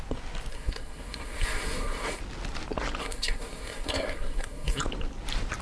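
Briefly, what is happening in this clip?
Close-up mouth sounds of eating soft durian flesh.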